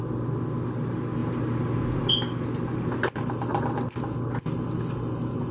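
Wet cornbread dressing poured from a plastic bowl into a foil pan, giving soft scrapes and clicks over a steady low hum. A brief high squeak comes about two and a half seconds in.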